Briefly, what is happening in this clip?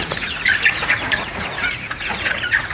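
A flock of native chickens clucking and calling continuously while they feed, many short high calls overlapping.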